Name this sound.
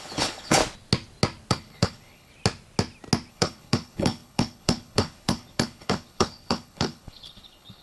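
clicking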